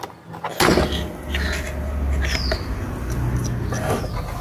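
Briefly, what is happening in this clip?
Light clicks and metallic taps from small cassette-deck parts and a screwdriver being handled.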